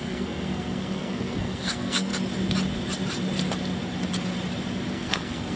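Blue painter's masking tape being pulled off its roll: a run of short crackling rips about one and a half to three seconds in, with a couple more later, over a low steady hum.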